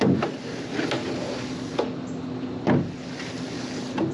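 Knocks and thumps on an aluminium catamaran's deck and cabin side as a person works a squeegee over frosted cabin windows. Two loud knocks come about a quarter second and about three seconds in, with lighter taps between them, over a low steady hum.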